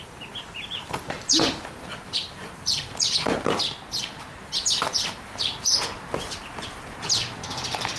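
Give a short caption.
Birds chirping: many short, sharp calls, several sweeping down in pitch.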